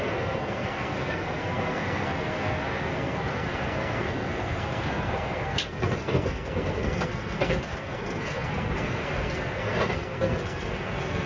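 Electric passenger train running on the track: a steady rumble, with a few sharp clicks and knocks from the wheels in the middle.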